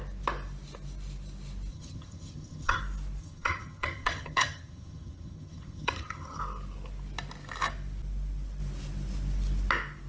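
Knife cutting through a soft coconut cake in a fluted glass baking dish, the blade knocking sharply against the glass about a dozen times, each knock ringing briefly. The loudest knock comes about nine and a half seconds in.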